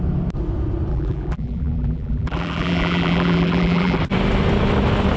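Pickup truck driving down a highway: a steady engine drone under road and wind noise, in short clips spliced together so the pitch and level jump at each cut. From about halfway in, a louder rush of tyres on wet pavement and wind, heard from beside the front wheel.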